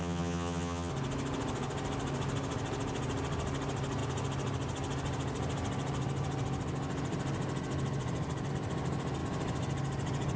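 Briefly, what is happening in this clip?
Light helicopter's engine and rotors heard from inside the cabin: a steady, even drone with a low hum, running unchanged as the aircraft lifts off and climbs.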